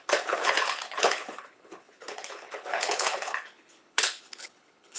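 Crinkling and rustling of packaging as parts are taken out of an antenna kit box, in two long stretches, then one sharp clack about four seconds in.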